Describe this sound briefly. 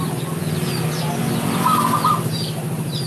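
Zebra dove (perkutut) cooing.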